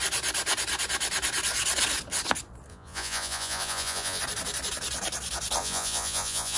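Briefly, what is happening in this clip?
Small clear plastic window piece from a toy car rubbed back and forth on sandpaper over a sanding pad in quick, even strokes, to sand off adhesive residue bedded into the plastic.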